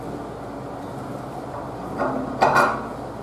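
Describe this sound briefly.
A few light metallic clinks and scrapes of a steel spud wrench and pipe wrench being handled and drawn out of a radiator's brass valve spud.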